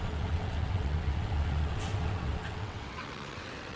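Car on the move: a steady low rumble of road and wind noise, which drops about three seconds in to a quieter, even rushing of river rapids.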